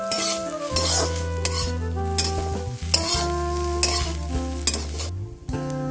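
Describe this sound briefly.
Steel spatula repeatedly stirring and scraping dried putkal saag leaves, sliced garlic, onion and turmeric around a wok, with the sizzle of them frying in oil.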